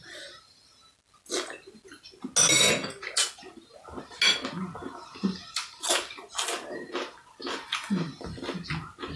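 Metal spoon and fork clattering against the noodle bowl, loudest about two and a half seconds in, followed by a series of separate clinks and the sounds of eating and chewing.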